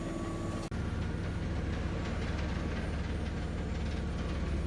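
An engine idles steadily, a low drone with a fast even pulse. There is a brief dropout about a second in, after which the drone comes back slightly louder.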